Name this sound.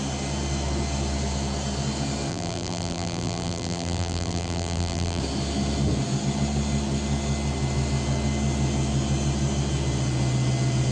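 car polisher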